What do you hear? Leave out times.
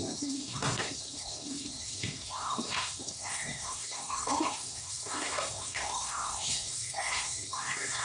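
Mustard seeds, urad dal and chana dal sizzling in hot oil in a kadai during tempering, with scattered pops as the seeds splutter.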